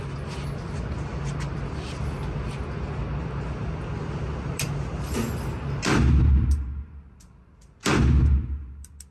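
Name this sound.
rifle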